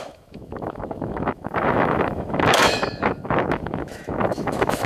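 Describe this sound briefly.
Glock pistol firing a string of shots, mostly in quick pairs.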